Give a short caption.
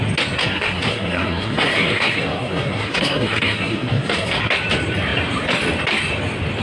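Loaded container flat wagons of a freight train rolling past: a steady rumble of wheels on rail, broken by frequent sharp, irregular clicks and clanks as the wheels clatter over the track.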